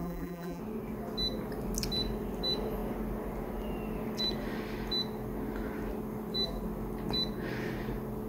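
Konica Minolta copier's touchscreen giving short high beeps, about ten at irregular intervals, as its colour-adjustment settings are tapped, under a low steady hum.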